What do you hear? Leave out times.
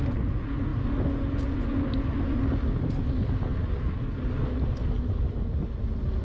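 Wind buffeting the microphone of a camera riding along on a moving bicycle, with tyre and road noise and a steady hum underneath.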